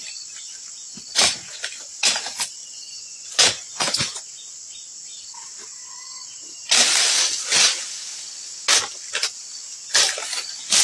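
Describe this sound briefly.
Irregular sharp chopping strikes of a long-handled harvesting chisel cutting frond bases and fruit bunches from a young oil palm, a few of them longer and noisier. Insects buzz steadily at a high pitch underneath.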